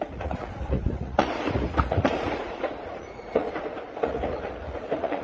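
Gunfire during an armed attack on a building: sharp cracks at irregular intervals, a cluster of shots about a second and a half to two seconds in and more scattered shots later, over a steady background rumble.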